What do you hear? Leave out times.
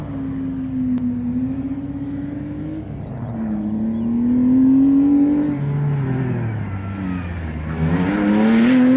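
Opel Astra race car's engine revving hard, its pitch climbing and dropping over and over as it accelerates and lifts between the tyre-stack corners.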